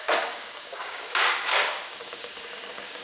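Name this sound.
plastic bottle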